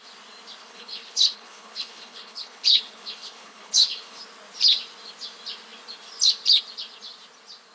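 Outdoor nature ambience: short high chirps, one or two a second, over a faint steady low hum.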